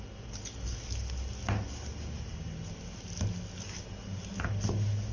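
Metal wire potato masher pressing hot boiled potatoes in a ceramic dish: soft squishing, with a sharp knock about one and a half seconds in and a few lighter knocks later as the masher meets the dish.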